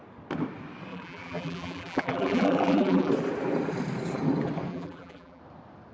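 Inline skates on a street handrail and paving: a knock as the skater lands on the rail, a sharper clack about two seconds in as he comes down onto the ground, then the wheels rolling over the paving slabs for about three seconds before fading out.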